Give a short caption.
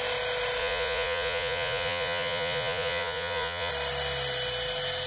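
Home-built CNC router cutting a groove in plywood.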